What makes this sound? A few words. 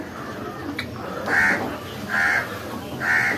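crow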